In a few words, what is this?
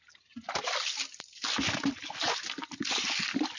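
water splash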